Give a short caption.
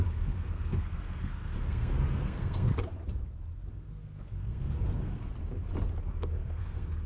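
Pickup truck engine running at low speed while crawling over a rough dirt and rock trail.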